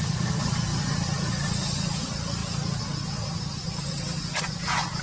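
Steady low hum of a running motor, with a faint insect buzz, and two short sharp sounds near the end.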